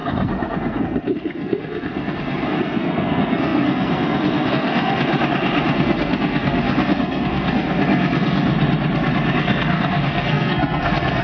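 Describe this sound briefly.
Twin WDG-3A diesel-electric locomotives, each with an ALCO 251 16-cylinder turbocharged engine, working in notch 8 (full throttle) at the head of a BCNA freight train and growing louder as they come through a tunnel.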